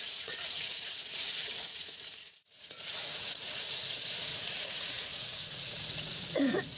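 Brinjal pieces sizzling as they fry in oil in a metal kadai, with a spatula stirring them and clicking against the pan. The sizzle breaks off for a moment about two and a half seconds in, and a brief louder sound comes near the end.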